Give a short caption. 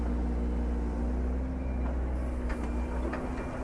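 Excavator's diesel engine running steadily under work, with wood cracking and snapping many times as trees and brush are pushed over and broken.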